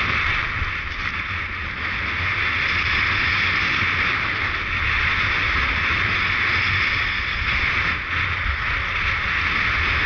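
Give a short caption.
Skis hissing and scraping over packed, groomed snow while skiing downhill, with wind rumbling on the microphone.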